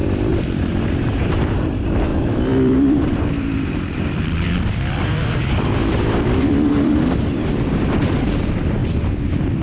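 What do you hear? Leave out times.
MX2 motocross bike engine revving hard and easing off over and over, its pitch climbing and dropping with the throttle and gear changes.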